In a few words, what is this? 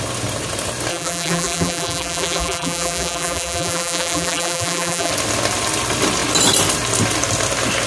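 frying vegetables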